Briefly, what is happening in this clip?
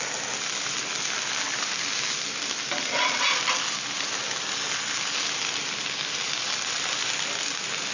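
Sauce-dipped corn tortilla tacos sizzling steadily on a hot Blackstone griddle.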